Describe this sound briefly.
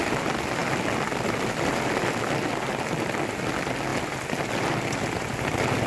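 Heavy rain pouring down steadily, an even, dense hiss of falling drops with no let-up.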